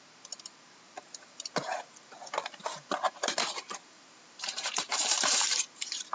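Cardboard trading-card box being opened and handled: scattered clicks and taps, then a dense scraping rustle of cardboard about four and a half seconds in as the inner box is pulled out.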